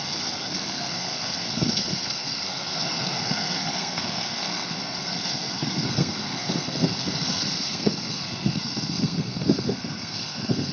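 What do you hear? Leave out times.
Steam shovel working: a steady hiss of steam with irregular clanks and knocks from its machinery as it digs and swings.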